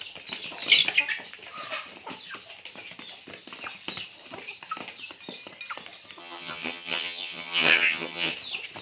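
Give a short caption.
Young chickens clucking and peeping again and again, with several louder calls standing out, over a constant patter of small clicks and taps from animals eating rice off a plastic mat.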